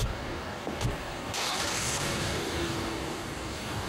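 Two car doors shut, one after the other about a second apart, then a car engine starts and settles into a steady low idle.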